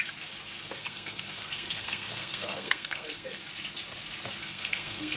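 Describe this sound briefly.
Pastry brush spreading oil over dimpled bread dough, a soft wet swishing that swells and fades with the strokes. Scattered small clicks come as the brush is dipped into and tapped against a small steel cup.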